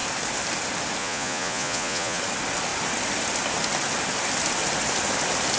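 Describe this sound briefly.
Rain falling steadily, with a few faint sharp ticks of drops.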